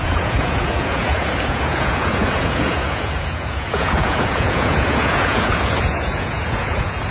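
Small ocean waves washing in over a shallow sandy beach, mixed with wind rumbling on the microphone. The sound cuts off abruptly near the end.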